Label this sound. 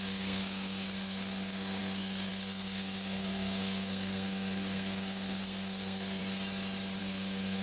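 pressure washer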